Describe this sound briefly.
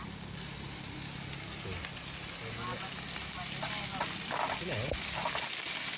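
Vegetables sizzling in a frying pan on a portable gas camping stove while being stirred with chopsticks.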